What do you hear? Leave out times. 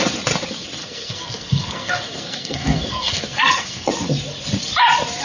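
A puppy yapping from a shed.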